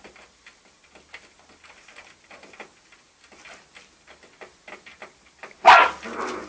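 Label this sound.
dog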